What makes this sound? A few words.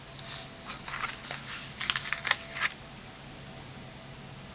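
sticker sheet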